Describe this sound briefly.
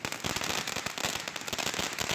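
Ground fountain fireworks spraying sparks.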